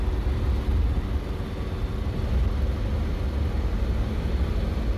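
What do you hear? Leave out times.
1937 Terraplane pickup's engine running steadily at road speed, heard from inside the cab, with a heavy low rumble of road and wind noise.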